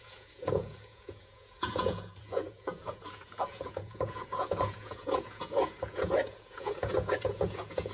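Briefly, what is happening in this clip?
A metal spoon stirring and scraping thick semolina halwa around an aluminium pot, with frequent irregular scrapes and clacks against the pot's sides and base, over a steady low hum.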